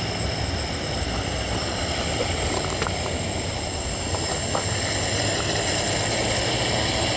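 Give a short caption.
Quadcopter's electric motors and propellers running, with a steady high whine.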